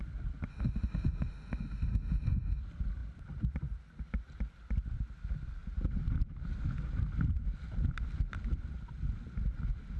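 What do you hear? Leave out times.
Whitewater rapids rushing and splashing around a canoe as it is paddled through them, with a heavy, uneven low rumble on the boat-mounted microphone and a few sharp knocks.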